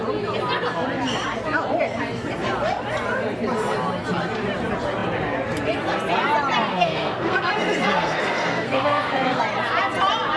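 Restaurant dining-room chatter: many voices talking at once, overlapping, with a brief spoken 'thank you' at the start.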